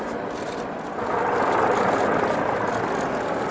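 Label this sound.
vehicle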